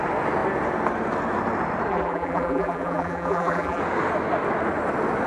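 Steady hubbub of a roadside crowd behind barriers, with race support vehicles (cars and a team van) driving past on the course.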